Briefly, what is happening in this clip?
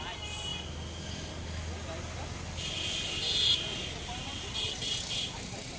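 A motor vehicle engine runs steadily, with several short horn toots.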